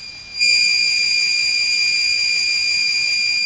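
A faint, steady high-pitched ringing tone with a few overtones above it. It starts about half a second in and cuts off abruptly.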